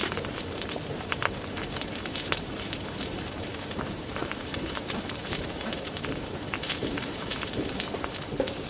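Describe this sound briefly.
Wood fire crackling with scattered pops in a small wood-burning tent stove, with meat sizzling in a pan on the stove top.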